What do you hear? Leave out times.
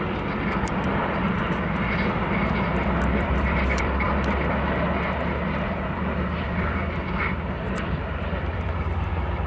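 Distant engine drone over a steady outdoor rumble.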